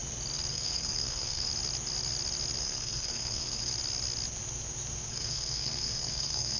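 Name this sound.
insect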